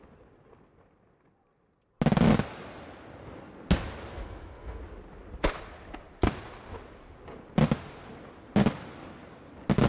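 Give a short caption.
Aerial firework shells bursting.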